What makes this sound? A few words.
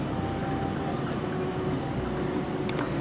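rumble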